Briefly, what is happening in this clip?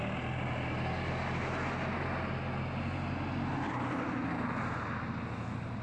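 New Holland compact tractor's diesel engine running steadily under load as it pulls a disc plough through the soil.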